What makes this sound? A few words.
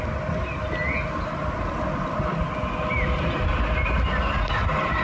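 electric train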